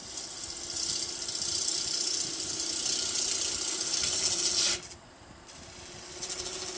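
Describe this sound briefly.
Wood lathe running while a turning gouge cuts the outside of a spinning white pine bowl: three long passes, each a loud hiss of shavings.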